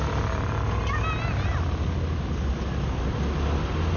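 Engines of a pack of small open-wheel dirt-track race cars running laps, a steady low drone.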